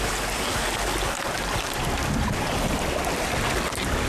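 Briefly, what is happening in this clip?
A wood fire giving a few sharp crackles over a steady rushing noise.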